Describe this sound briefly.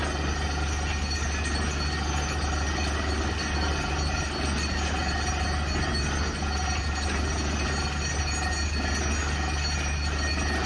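DTH borewell drilling rig and its air compressor running.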